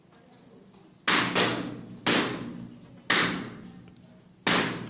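Rubber balloons being burst one after another: five loud, sharp pops spread over about three and a half seconds, each ringing out in the room. Each pop is a contestant rejecting the woman who has just come out.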